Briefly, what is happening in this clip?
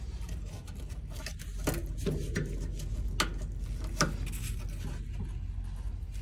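Scattered scrapes and clicks of a gloved hand working around a truck's DEF line heater connector.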